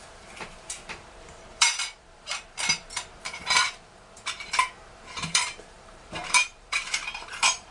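Sharp metallic clinks and clanks, about fifteen of them, some briefly ringing, as a metal shoe-polish tin is fumbled onto the burner of a 1950s Vulcan Safety Chef camp stove to snuff its solid-fuel flame.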